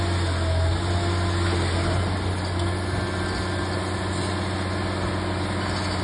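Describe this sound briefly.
Liebherr R 980 demolition excavator's diesel engine running with a steady, loud drone.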